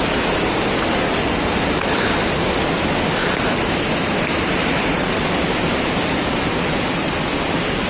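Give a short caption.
Steady, even rushing noise.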